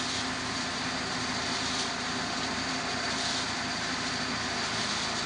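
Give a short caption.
Diesel concrete mixer pump and its aggregate feeder running steadily.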